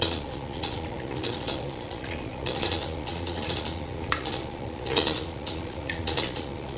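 Raw chicken pieces mixed by hand with turmeric and salt in an aluminium bowl: scattered light clicks and taps as the meat and fingers knock against the metal, one sharper click about four seconds in.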